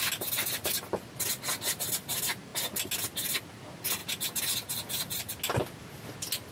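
Felt-tip marker writing on a large sheet of easel-pad paper: a faint, quick run of short strokes with a couple of brief pauses, thinning out near the end.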